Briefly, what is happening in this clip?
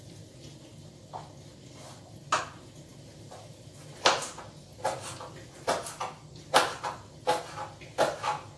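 Kitchen knife chopping vegetables on a plastic chopping board.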